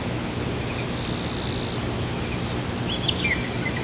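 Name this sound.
bird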